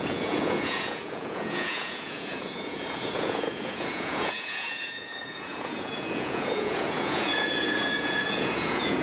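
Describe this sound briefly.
Freight train of tank cars and hoppers rolling through a rail yard: steel wheels squealing against the rails in high steady tones over the rumble and clanking of the cars.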